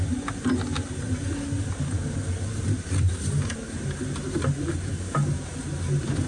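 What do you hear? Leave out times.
Hand work on a new rubber serpentine belt being fed over the engine pulleys, with the engine off: rustling and scraping of gloves and belt against pulleys and engine parts, and irregular clicks and knocks.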